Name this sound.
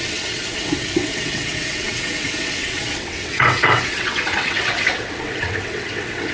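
water tap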